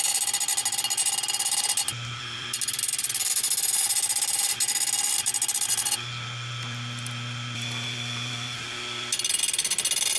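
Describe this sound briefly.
Oregon 520-120 bench chain grinder.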